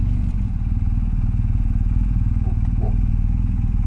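Motorcycle engine idling steadily with the bike at a standstill.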